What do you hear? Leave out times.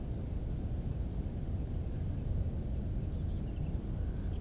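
Wind buffeting the microphone: a steady low rumble.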